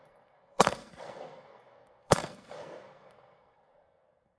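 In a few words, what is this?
pistol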